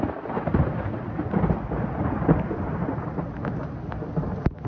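Heavy rain pouring down, with hailstones pelting in many sharp ticks over a low rumble. A sharper knock comes shortly before the end.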